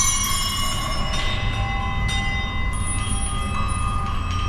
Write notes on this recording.
Site-specific performance in the tunnels below this square, made at the end of the 'Urban Sound Ecology' workshop organized by the Muzeum Sztuki of Lodz Poland